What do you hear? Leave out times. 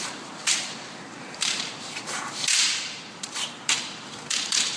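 Bamboo shinai swords clacking against each other and against a plastic toy lightsaber in a sparring drill.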